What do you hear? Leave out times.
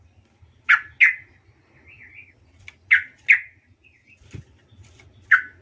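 Yellow-vented bulbul calling.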